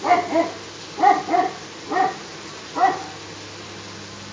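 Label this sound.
dog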